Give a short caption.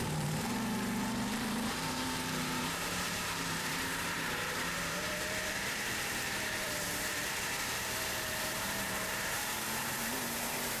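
Modified pulling tractor's supercharged engine at full throttle pulling the sled.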